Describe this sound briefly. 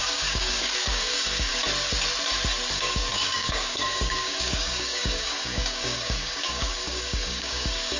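Crushed ginger, onion, garlic, chillies and curry leaves sizzling in hot coconut oil in a wide metal pan, stirred with a spatula that scrapes and clicks against the pan in quick irregular strokes.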